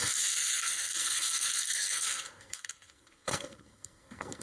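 Small battery-driven motor and plastic gearbox of a toy robot kit whirring, cutting off about two and a half seconds in, followed by a few light plastic clicks and knocks as the robot is handled.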